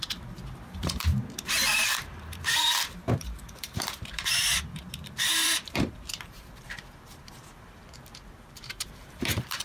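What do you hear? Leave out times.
Cordless power screwdriver driving screws into black plastic RC-car chassis parts in about ten short trigger bursts, with small clicks of screws and parts being handled between bursts.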